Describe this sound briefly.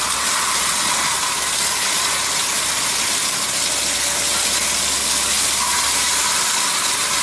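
Compact track loader's diesel engine running under load while its forestry mulcher head's spinning drum shreds brush and saplings, a steady mechanical din.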